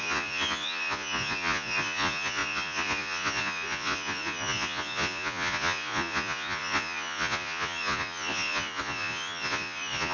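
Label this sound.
firecrackers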